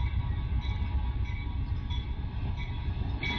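Diesel freight locomotive rumbling as it approaches and passes, the steady low rumble being the loudest sound, with a grade-crossing warning bell striking about one and a half times a second. The bell strikes ring out more clearly from about three and a half seconds in.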